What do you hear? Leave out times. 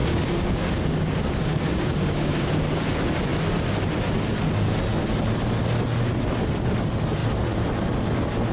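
Wind rushing over the microphone of a camera on a moving motorcycle, with the motorcycle engine running steadily and low underneath.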